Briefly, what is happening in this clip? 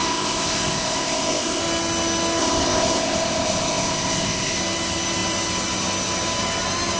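Robot-mounted router spindle running as it trims a moulded plastic part.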